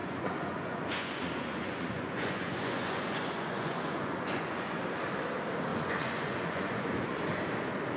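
Many hockey skates scraping and carving on rink ice, a steady rasping noise, with a few sharp clacks of sticks on the ice.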